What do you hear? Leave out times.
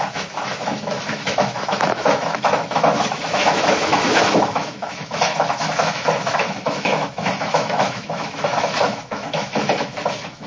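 Racing pigeons in a small loft cooing and shuffling, with many small scratchy clicks.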